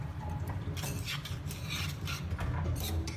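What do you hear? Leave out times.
A metal spoon stirring soup in a stainless steel pot, clinking and scraping against the sides in several bursts, over a steady low hum.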